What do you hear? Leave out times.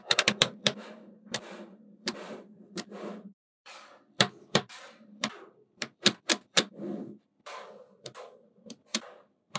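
Small magnetic balls clicking and snapping together, in quick runs of clicks and single snaps.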